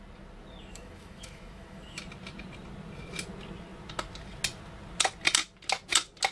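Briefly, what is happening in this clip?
Hand pop-rivet gun being squeezed to set rivets through an aluminium angle bracket.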